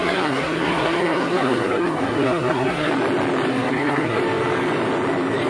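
Titan III rocket lifting off: its engines give a loud, steady rush of noise that holds at one level with no break.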